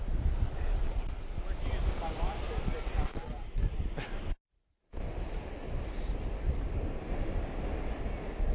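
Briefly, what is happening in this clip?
Wind buffeting the microphone in gusts, with ocean surf beneath.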